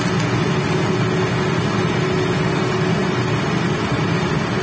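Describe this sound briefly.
Chicken pieces sizzling in a frying pan on an induction cooktop, over the cooktop's steady fan hum.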